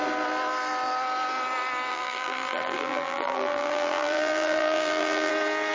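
Classic superbike racing motorcycle engine running hard on the circuit, a loud steady engine tone whose pitch drifts slowly up and down.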